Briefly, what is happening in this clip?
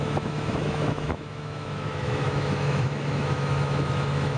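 Snowmobile engine running steadily at trail speed, over a constant rush of wind and track noise.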